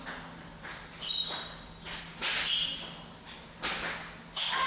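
Table-tennis ball struck back and forth in a rally: a few sharp, echoing clacks about a second apart in a large hall. Children's voices start to rise into cheering at the very end.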